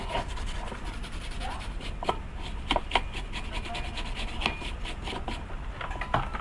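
A brush scrubbing the solder side of an induction cooker's circuit board, its bristles rubbing across the board in many quick, irregular strokes.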